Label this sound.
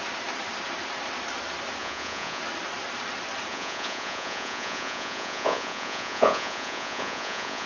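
rain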